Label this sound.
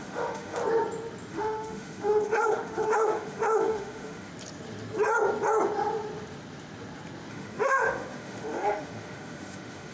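dog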